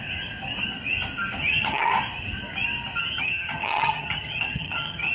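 A dog barks twice, about two seconds apart, over a steady night chorus of coquí frogs calling.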